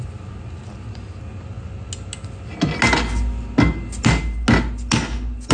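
Blows of a yellow-headed mallet on a part of a Rodcraft air screwdriver's air motor held in a bench vise: about six sharp strikes roughly half a second apart in the second half, each with a brief ring.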